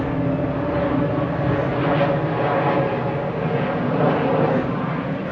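Airbus A320's twin turbofan jet engines passing low on final approach: steady jet noise with a held hum, a little louder from about one and a half to four seconds in.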